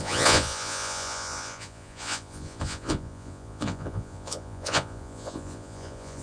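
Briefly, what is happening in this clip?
Workshop handling sounds in a woodworking shop: scattered light clicks and knocks.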